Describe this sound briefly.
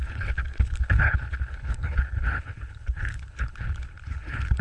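Wind buffeting an action camera's microphone in uneven low gusts, with the rush of snow, during a descent through deep powder.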